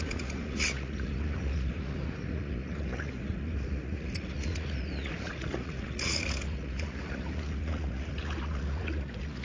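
Spinning reel mechanism clicking and whirring in short spells as it is worked against a hooked Chinook salmon, over a steady low wind rumble on the microphone.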